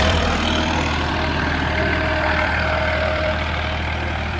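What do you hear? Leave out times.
Farmtrac 60 T20 tractor's diesel engine running steadily while it pulls an 18-disc harrow through a ploughed field.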